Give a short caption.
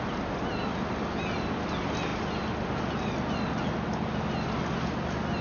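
Outdoor ambience: a steady hiss and low hum.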